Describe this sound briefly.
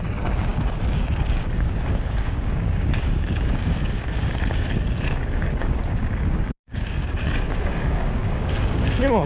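Wind buffeting the microphone of a camera on a mountain bike riding fast downhill, over the rumble of its tyres on loose gravel.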